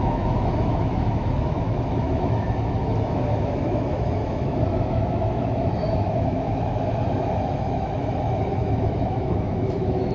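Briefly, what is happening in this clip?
SkyTrain car running through an underground tunnel, heard from inside the car.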